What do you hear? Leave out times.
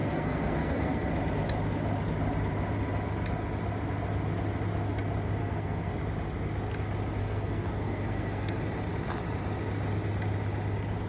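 A diesel locomotive engine idling.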